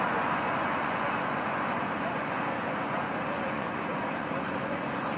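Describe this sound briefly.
Steady railway-station ambience: indistinct chatter of many voices mixed with a constant hum of distant traffic, with no clear words and no distinct events.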